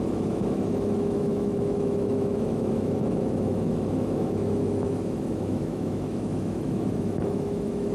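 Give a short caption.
Steady hum of a row of Austin Seven four-cylinder side-valve engines running together on test, under the hiss of an old film soundtrack.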